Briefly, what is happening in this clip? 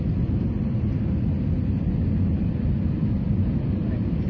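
Steady low rumble of a jet airliner's engines and rushing air, heard inside the passenger cabin on final approach to landing.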